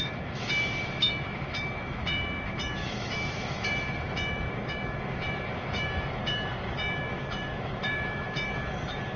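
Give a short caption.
Diesel train running past.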